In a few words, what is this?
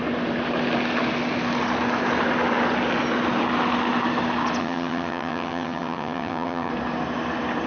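engine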